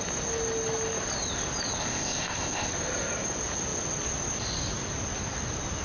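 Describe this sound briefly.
Insects trilling steadily at a high pitch, a fast pulsing buzz.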